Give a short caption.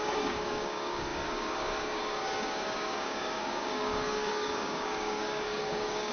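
Pressure washer running steadily, spraying the floor through a rotary surface cleaner attachment: an even hiss of water with a steady motor whine over it.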